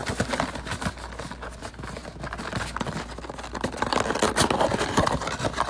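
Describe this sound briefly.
Plastic wrapping on a trading-card mega box and its card packs being torn open and crinkled, in irregular bursts of tearing and rustling with short pauses.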